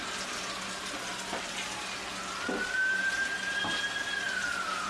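An emergency-vehicle siren wailing, its pitch falling, rising again and holding, then falling near the end. Dishes clink three times at the sink over running tap water, the middle clink the loudest.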